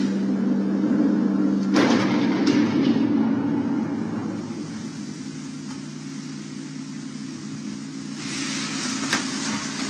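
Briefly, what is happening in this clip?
Steady low hum of an elevator car in motion, with a few short knocks and rattles.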